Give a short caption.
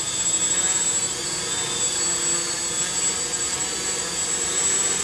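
XAircraft X650 V4 quadcopter hovering in place, its four electric motors and propellers giving a steady buzzing drone of several tones that waver slightly as the motor speeds adjust. A thin, steady high whine sits over it.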